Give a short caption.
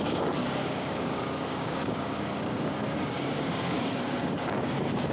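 Steady rush of wind buffeting the microphone of a motorcycle at cruising speed, with engine and tyre noise blended in underneath.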